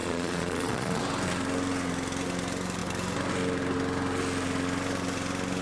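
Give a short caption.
Gasoline walk-behind lawn mower's single-cylinder engine running steadily while cutting grass.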